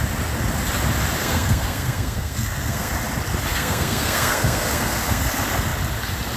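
Wind buffeting the microphone with a steady low rumble, over the wash of surf on the beach.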